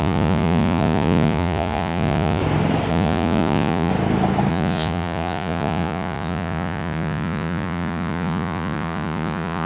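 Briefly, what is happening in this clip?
An engine running steadily, its low drone wavering slowly in pitch.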